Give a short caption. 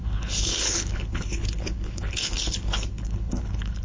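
A person eating instant noodles close to the microphone: chewing and mouth sounds.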